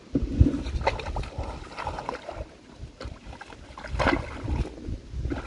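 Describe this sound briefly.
Rhino moving in a mud wallow: wet mud and water sloshing in irregular bursts.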